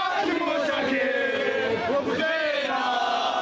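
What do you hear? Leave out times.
Large crowd of protesters chanting and shouting together in unison.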